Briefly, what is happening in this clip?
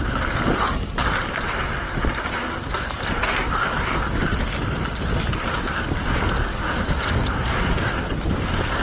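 Wind rushing over the camera microphone while a mountain bike rides fast down a dirt singletrack, with the tyres running over the dirt and many short rattles and knocks from the bike over rough ground.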